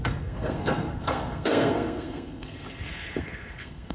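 A few light knocks and clicks, with one louder clatter about one and a half seconds in, then only faint background.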